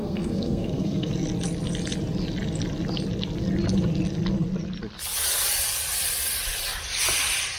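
Meat, potatoes and onion sizzling in a kazan over a campfire, with many small crackles and pops. About four and a half seconds in, water poured into the hot pot sets off a loud steam hiss, which stops sharply near the end.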